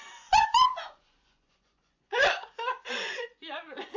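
A woman laughing hard: two sharp, loud gasping bursts about half a second in, a break of about a second, then a fresh run of laughter.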